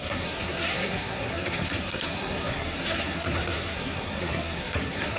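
Handling noise from a phone held against a wooden fence: a steady low rumble with scattered light knocks and taps of hands and bare feet on the fence boards.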